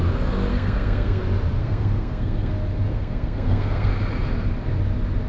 中正區光復里, Taipei City - Construction noise
In the alley, Sound from construction site
Sony PCM D50+ Soundman OKM II
9 July 2014, ~14:00